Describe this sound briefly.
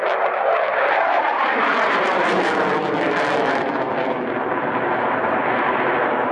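Jet noise of a Belgian Air Force F-16 flying its display overhead: a steady rushing sound laced with tones that slowly rise and fall as the fighter moves across the sky.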